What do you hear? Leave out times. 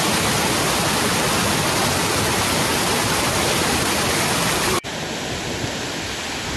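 Mountain stream rushing down a rocky cascade in a steady, loud rush of water.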